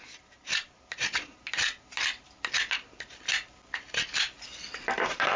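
Abalone-handled VG-10 san-mai folding pocket knife cutting into a block of wood against the grain: about a dozen short scraping strokes, some in quick pairs and triplets, as the edge is tested for bite.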